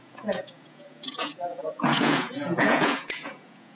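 Cardboard jigsaw puzzle pieces rattling and rustling as they are handled and shuffled on a table, in several short bursts, with a sharp click about three seconds in.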